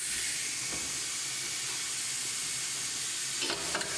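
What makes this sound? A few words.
tire deflating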